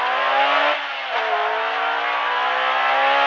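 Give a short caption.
Honda Civic rally car's engine heard from inside the cabin, accelerating hard.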